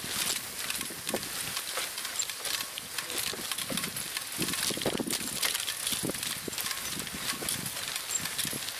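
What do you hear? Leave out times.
Mountain bike riding over a rough dirt trail, picked up by a handlebar-mounted camera: continuous rattling and clicking from the bike and the mount over bumps, with tyre noise and low knocks.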